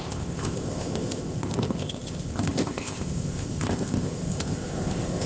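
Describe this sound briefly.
Tennis ball struck by rackets during a rally.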